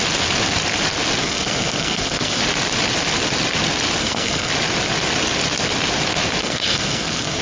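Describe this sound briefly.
Steady rain pattering against a window, mixed with a log fire crackling, with sharp pops at irregular moments.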